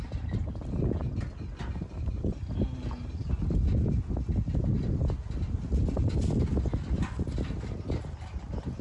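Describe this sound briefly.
Low, uneven rumble of wind on the microphone, swelling and fading, with scattered small clicks and knocks as a young macaque handles and eats fruit at a wooden table.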